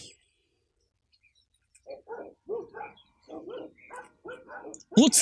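A dog barking, a quick run of about eight short barks starting about two seconds in.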